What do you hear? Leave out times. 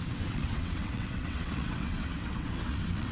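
Freight train cars rolling past at speed close by: a steady, loud rumble of steel wheels on rail, with repeated clicks.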